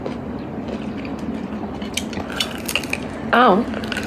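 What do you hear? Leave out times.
Close-up mouth sounds of eating roasted beef bone marrow: chewing, with scattered sharp sucking and slurping noises as marrow is drawn out of the bone, the loudest a few late on.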